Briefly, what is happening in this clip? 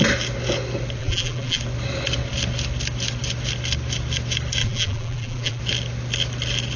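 Monarch caterpillar chewing a milkweed leaf.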